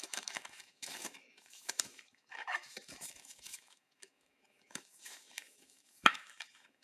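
Plastic card sleeve and rigid toploader rustling and crinkling in gloved hands as a trading card is slid into them, with one sharp click a little past six seconds in.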